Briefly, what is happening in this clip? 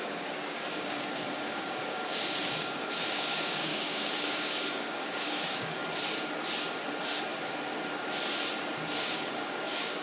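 Air-fed paint spray gun laying down base coat, its trigger pulled and released in many short bursts of hiss.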